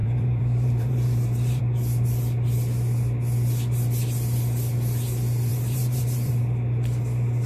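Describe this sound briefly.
A steady low hum runs under everything.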